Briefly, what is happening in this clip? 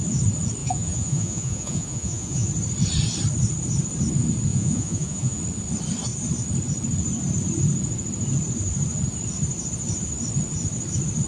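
Insects singing: a steady high-pitched trill that never breaks, with a faster pulsing chirp just beneath it, over a low rumble.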